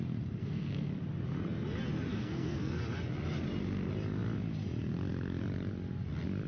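Several motocross dirt-bike engines running and revving on the track, the pitch rising and falling as the riders work the throttle.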